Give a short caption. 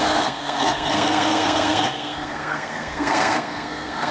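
Countertop blender running at high speed on a thick load of soaked cashews and coconut cream, churning them into a paste.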